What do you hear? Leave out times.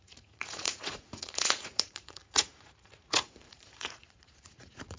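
Glossy slime being squeezed, stretched and pressed by hand, giving clusters of sharp crackles and pops with short quiet pauses between handfuls.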